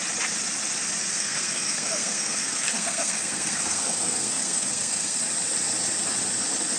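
Toyota Land Cruiser 70's diesel engine running low and steady under a constant high-pitched hiss, with a light click near the end.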